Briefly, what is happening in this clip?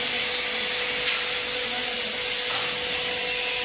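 A 6 kW fiber laser cutting head cutting steel plate, giving a steady loud hiss with a faint steady tone underneath.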